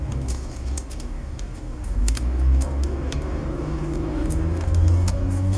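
Adhesive tape being peeled slowly off a plastic eyeglasses frame: scattered small crackles and clicks over a low rumble.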